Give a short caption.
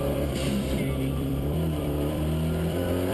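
Alfa Romeo Alfetta Turbodelta Group 4 rally car's turbocharged four-cylinder engine, heard from inside the cabin, revving hard as the car is driven.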